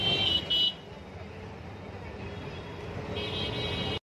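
A vehicle horn honks twice in quick succession, then traffic and engine rumble runs steadily with another, longer horn sounding near the end, heard from inside a vehicle on the road.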